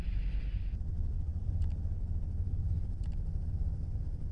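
Ikarus C42 microlight's engine and propeller running at low power during the landing rollout on a grass strip, a steady low rumble; the higher hiss drops away about a second in.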